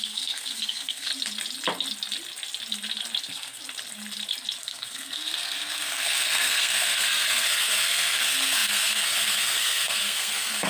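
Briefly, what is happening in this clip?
Sauces and onions frying in a hot wok.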